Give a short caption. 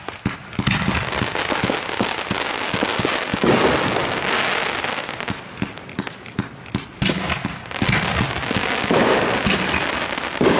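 Fireworks finale: a dense, near-continuous run of bangs and crackle from launching and bursting aerial fireworks.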